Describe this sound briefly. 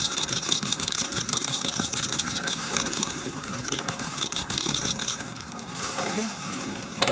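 Arcade medal pusher game running: metal medals clinking and clattering steadily against each other on the sliding pusher shelves, with arcade noise behind.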